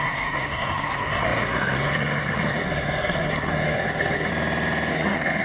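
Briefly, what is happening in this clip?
Maverick flying car's rear-mounted engine idling.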